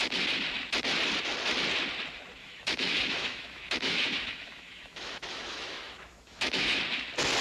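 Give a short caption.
Heavy small-arms fire: rapid gunshots and bursts of automatic fire overlapping almost without a break, easing off for a moment a few times before picking up again.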